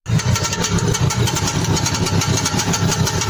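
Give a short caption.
Small engine of an auto rickshaw running steadily with a rapid putter.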